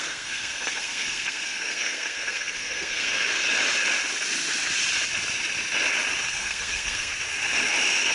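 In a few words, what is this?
snow sliding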